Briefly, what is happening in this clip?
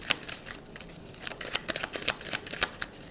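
A tarot deck being shuffled by hand: a fast, irregular run of sharp card clicks and flicks.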